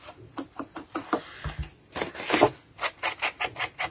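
Cardstock and small crafting tools handled on a tabletop: irregular soft rustles and light taps, loudest a little after two seconds in.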